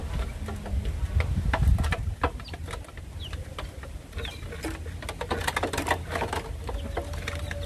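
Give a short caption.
A hen and her chicks pecking feed from a metal basin: a steady patter of beak taps on the metal, with a few short calls from the hen.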